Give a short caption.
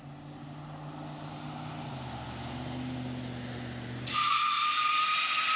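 Car engine pulling steadily, its note rising.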